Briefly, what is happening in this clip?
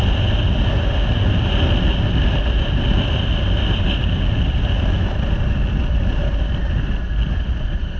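Motorcycle on the move.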